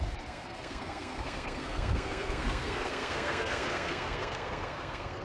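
Rushing noise of a vehicle passing on the road, swelling to a peak about three and a half seconds in and then easing, with low buffeting from wind on the microphone.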